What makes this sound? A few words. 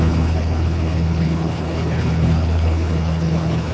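aircraft engine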